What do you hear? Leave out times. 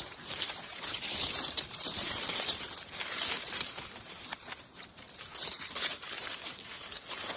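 Leafy undergrowth, moss and forest-floor litter rustling and crackling as a gloved hand pushes through to pick matsutake mushrooms from the ground.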